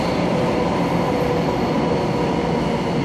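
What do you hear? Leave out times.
Singapore MRT train running through an underground tunnel, heard from inside the carriage: a loud, steady rumble of wheels on rail with the hum of the traction motors.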